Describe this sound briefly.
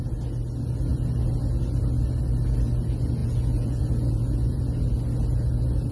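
A steady low hum.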